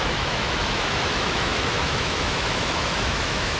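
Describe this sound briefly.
Large waterfall and rapids rushing over rocks: a loud, steady, unbroken wash of water noise.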